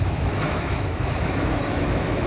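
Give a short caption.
New York City N subway train running on the elevated track, heard from inside the car: a steady rumble of wheels on rail.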